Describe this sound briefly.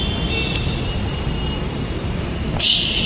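Delhi Metro train running, a steady rumble with a high whine that slowly fades.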